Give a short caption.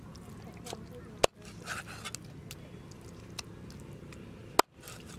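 Cleaver chopping raw chicken on a wooden chopping board: three sharp chops, the last two closer together, with small knocks and clicks from handling the pieces between them.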